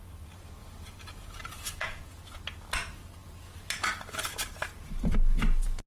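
Hard plastic box handled in the hands: a few sharp clicks of the case and fingers rubbing on the plastic, then a louder low thud as it is set down on a wooden table, after which the sound cuts off abruptly.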